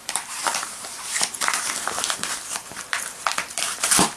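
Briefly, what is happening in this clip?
Newspaper wrapping crinkling and rustling as it is cut open with a pocketknife blade and unfolded by hand.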